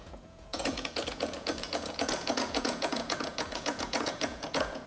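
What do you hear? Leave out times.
Hand-pumped hydraulic bottle jacks on a frame press, their levers worked to build clamping pressure on a glued-up board: a fast run of clicks in two spells.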